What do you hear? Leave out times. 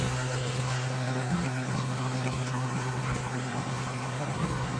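Preet tractor's diesel engine running steadily, heard close from the driver's seat.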